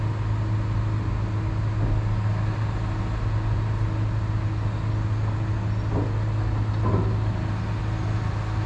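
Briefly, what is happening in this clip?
Caterpillar 335 Next Gen excavator's diesel engine and hydraulics running steadily under load, heard from inside the closed cab.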